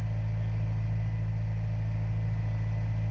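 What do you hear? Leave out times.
Bobcat skid steer's diesel engine running steadily, heard from inside the open cage cab.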